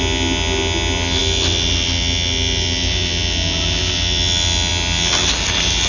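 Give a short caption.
Permanent-makeup pen machine running with a steady electric buzz and hum, its tone shifting slightly now and then.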